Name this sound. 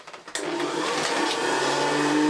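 vacuum cleaner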